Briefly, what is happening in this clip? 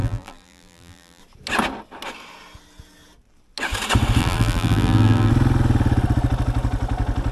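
Yamaha Serow 250's air-cooled single-cylinder engine running steadily while riding a rough dirt track.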